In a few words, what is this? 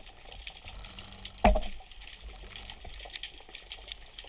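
underwater bubbles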